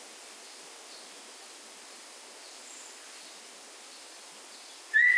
Blue Jay 1 - Grand Pre - Wolfville NS
birdsong, field-recording